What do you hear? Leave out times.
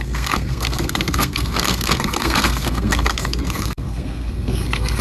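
Packaging crinkling and rustling, a dense run of small crackles and clicks over a low steady hum.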